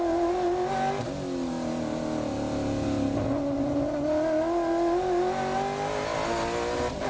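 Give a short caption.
Race car engine heard from inside the cockpit at racing speed. Its note falls as the car slows into corners and climbs again under acceleration, with sharp breaks in pitch at the gear changes.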